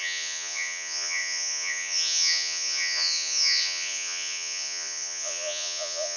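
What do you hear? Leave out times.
Birdsong ambience: several birds calling, with repeated runs of short, evenly spaced chirps and quick falling notes, over a steady high insect buzz.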